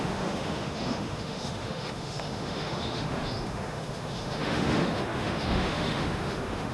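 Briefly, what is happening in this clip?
Przewalski's horses feeding in grass.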